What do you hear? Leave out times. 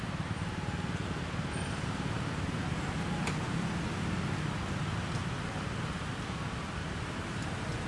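Busy city street traffic: a steady low rumble of motorbike and car engines passing and idling at a junction.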